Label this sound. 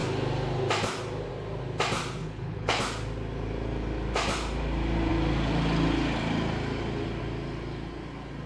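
clicks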